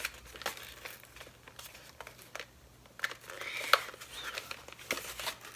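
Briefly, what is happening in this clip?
Highlighter packaging being pried and crinkled by hand to work a highlighter out.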